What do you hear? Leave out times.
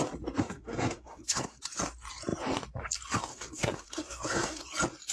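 Matcha-powder-coated ice cubes being bitten and crunched in the mouth close to a lapel microphone.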